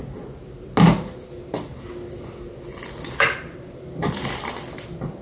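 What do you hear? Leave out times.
Handling noises: a few separate knocks.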